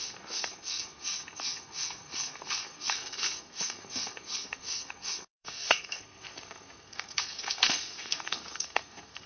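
Even, gritty scuffing strokes, nearly three a second, cut off suddenly about halfway through, followed by scattered clicks and knocks.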